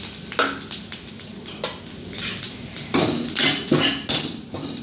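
Metal spoon scraping and clinking against a kadai while stirring cumin seeds dry-roasting in a little oil. The strokes are scattered at first and come quicker and louder from about halfway through.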